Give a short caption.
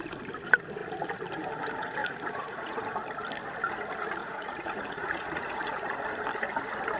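Scuba diver's exhaled regulator bubbles heard through an underwater camera housing, coming in three long spells of bubbling with quieter pauses between breaths, and a sharp click early on.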